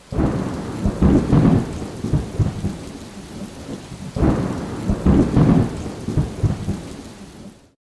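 Thunder: two long rolls, the second starting about four seconds in, cutting off abruptly about a second before the end.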